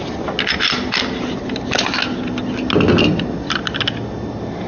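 Clicks and clacks of a Smith & Wesson Shield 9mm pistol being handled as its magazine is taken out and laid on the mat. The sharpest clicks come about a second in, more follow around two and three seconds, then a few lighter ticks.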